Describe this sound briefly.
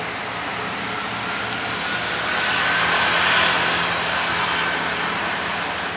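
Outdoor traffic ambience.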